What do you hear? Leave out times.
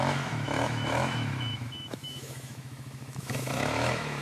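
Polaris Scrambler 500 4x4 ATV's single-cylinder four-stroke engine heard at a distance, revving up and down as it rides.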